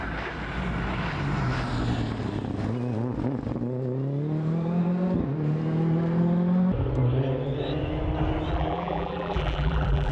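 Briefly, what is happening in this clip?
Ford Fiesta R5 rally car's turbocharged 1.6-litre four-cylinder engine at full throttle. It rises in pitch again and again, dropping at each quick gear change and lifting off for corners, across several passes.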